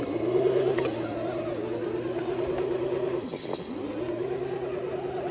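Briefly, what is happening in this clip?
1/10-scale RC rock crawler's electric motor and drivetrain whining, the pitch stepping up and down as the throttle changes.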